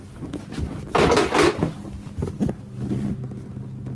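Lawnmower engine running faintly in the distance as a steady hum, clearer in the second half. About a second in, two loud short clatters stand out above it.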